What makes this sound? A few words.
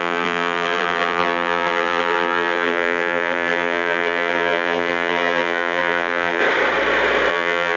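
tractor engine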